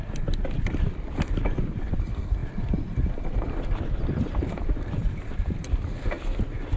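Mountain bike rolling fast over a rough dirt singletrack: a steady low rumble of tyres and wind on the microphone, with frequent sharp clicks and rattles from the bike as it jolts over bumps.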